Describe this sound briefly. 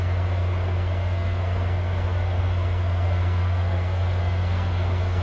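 Standing diesel locomotive of a VIA Rail passenger train, its engine running at a steady, unchanging low drone.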